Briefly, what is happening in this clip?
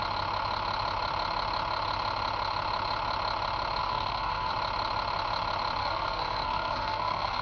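2010 International MaxxForce DT inline-six turbo diesel idling steadily.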